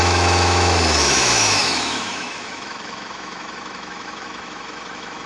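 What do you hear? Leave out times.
A 3.0-litre turbo diesel engine in a Holden Colorado ute, running steadily at idle.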